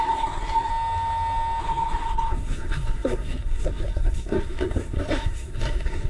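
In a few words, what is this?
air pump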